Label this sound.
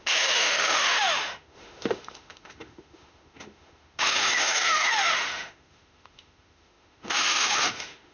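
impact wrench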